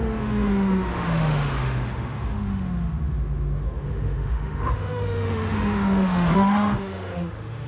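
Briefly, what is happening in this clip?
Ferrari 458's naturally aspirated V8 accelerating and revving as it passes, its pitch sweeping up and down several times.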